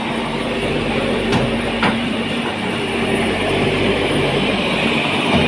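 Bottle shrink-sleeve applicator running: its motor-driven slat-chain conveyor, gripper wheels and hot-air blower make a steady whirring hiss over a low hum, with a few sharp clicks.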